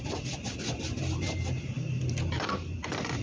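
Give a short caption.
A steady low mechanical rumble, like a running engine or nearby traffic, with a few short knocks and scrapes from objects being handled on a workbench.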